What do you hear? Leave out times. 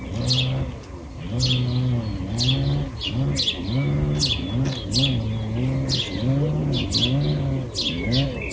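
Rural birdsong: small birds chirping in short, repeated high notes.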